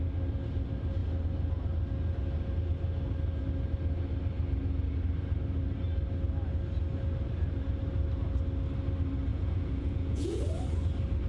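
Amtrak GE Genesis locomotive's diesel engine idling with a steady low drone and a held hum. About nine and a half seconds in, a sudden hiss starts, with a short rising tone.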